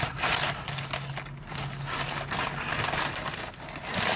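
Takeout food bag rustling and crinkling in irregular bursts as food containers are handled and put back into it.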